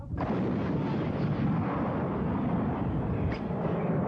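Towed field gun firing: a sudden loud report about half a second in, followed by heavy, steady rumbling noise.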